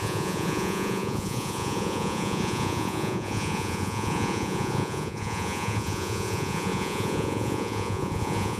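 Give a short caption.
Several demolition derby cars' engines revving hard together in a loud, continuous din, their pitch rising and falling again and again, with a few bangs as the cars ram each other.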